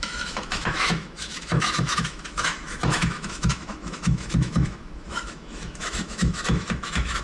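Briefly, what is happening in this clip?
Knife blade scraping around the inside wall of a metal springform pan, loosening the baked pie crust from the side: many short, irregular scrapes and rubs.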